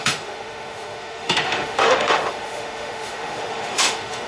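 Sharp metal clicks as a wire spider skimmer knocks against a large aluminium stockpot, a longer rattling clatter about one and a half seconds in, and one more knock near the end, over a steady background hum.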